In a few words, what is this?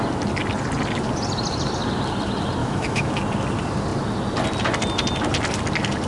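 songbird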